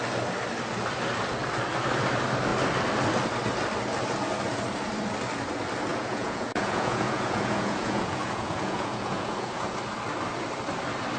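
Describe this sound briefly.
Postwar Lionel O-gauge trains running on three-rail track: a steady whir and rumble of the locomotive motors and wheels on the rails, with a low hum under it. The loudness shifts a few times.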